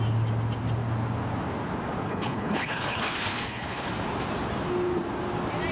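Motor vehicle and road traffic noise: a steady low hum that stops about one and a half seconds in, over continuous traffic noise, with a brief louder rush about two and a half seconds in.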